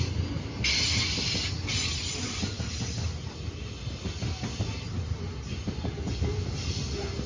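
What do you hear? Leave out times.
Loaded grain hopper wagons of a freight train rolling past on a curved track: a steady low rumble of wheels on rail.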